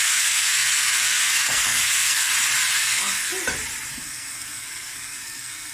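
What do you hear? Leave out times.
Water poured into a hot pan of browned chicken pieces and vegetables sizzles and hisses as it turns to steam.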